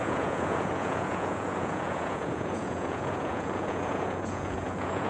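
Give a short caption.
Outboard motor on a speedboat running steadily at high speed, with wind buffeting the microphone.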